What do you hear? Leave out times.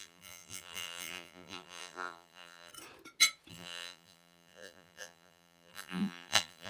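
Close-miked eating sounds: chewing a mouthful of noodles, with small clicks of a metal fork on a ceramic plate.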